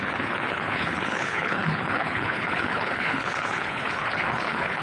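Steady rain falling on shallow floodwater, a dense spread of small drop ticks.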